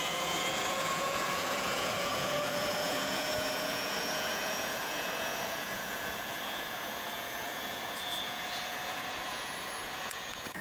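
Southeastern Class 465 Networker electric multiple unit accelerating away, its traction motor whine rising slowly in pitch as the rumble of the train fades into the distance. Two sharp clicks near the end.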